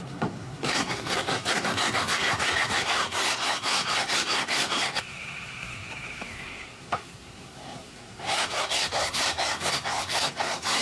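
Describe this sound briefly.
Bamboo bow limbs being rasped, filed and sanded: quick, repeated back-and-forth scraping strokes. They come in three runs.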